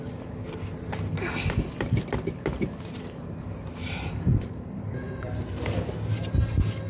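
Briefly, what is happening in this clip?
Scattered soft knocks and taps as hands work a small black plastic nursery pot held upside down, loosening the root ball to slide the plant out.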